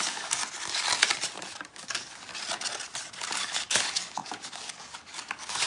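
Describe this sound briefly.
Black card panels of a gift box being folded and handled, with continual rustling, scraping and small clicks of card against card.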